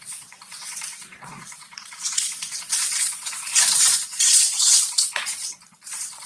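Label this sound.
leaves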